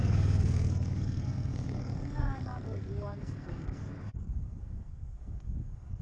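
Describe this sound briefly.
Wind rushing over a bicycle-mounted camera's microphone with road noise and passing cars, broken by several abrupt cuts.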